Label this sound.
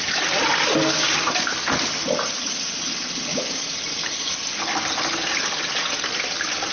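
running water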